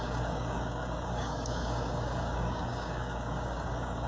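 Steady low hum with a faint hiss of background noise, unchanging throughout, with one faint tick about one and a half seconds in.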